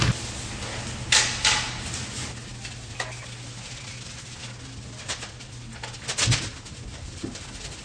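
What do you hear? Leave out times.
Light, scattered clicks, knocks and rubbing from handling a bicycle frame while it is wiped down with a wet wipe, over low room tone.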